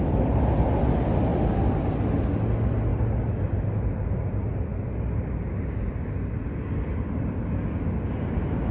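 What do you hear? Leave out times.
Road vehicle noise: a steady low rumble.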